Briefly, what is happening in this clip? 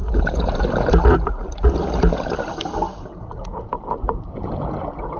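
A scuba diver breathing through a regulator underwater.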